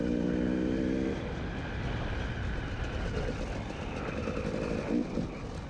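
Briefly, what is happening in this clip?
KTM 300 XC-W single-cylinder two-stroke enduro engine being ridden along a trail.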